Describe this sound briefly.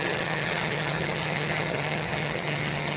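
Small engines of two youth quad ATVs running as they race on a dirt track.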